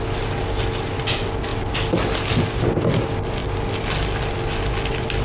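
Hands handling and opening a parcel's packaging: a few brief rustles and scrapes in the middle, the sharpest about two and three seconds in, over a steady faint hum.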